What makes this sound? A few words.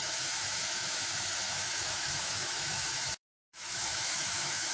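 hiss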